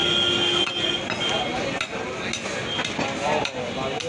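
A large curved butcher's knife chopping beef on a wooden log block: about seven sharp knocks of the blade striking through the meat into the wood, unevenly spaced about half a second apart.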